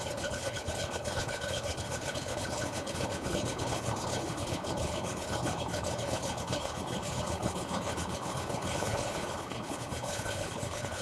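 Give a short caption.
Fox-body Mustang's swapped 3.7 L Cyclone V6 idling steadily as the car backs off a trailer.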